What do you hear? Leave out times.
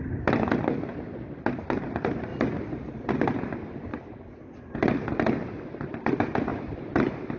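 Aerial fireworks shells bursting.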